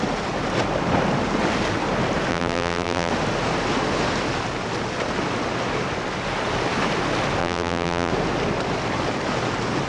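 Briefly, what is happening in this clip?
Wind on the microphone and surf washing in a steady rush.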